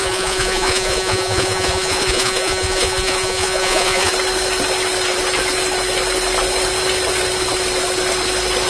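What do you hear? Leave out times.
Small DC motor of a homemade mini water pump running with a steady hum, with water pouring from its outlet tube onto wet sand.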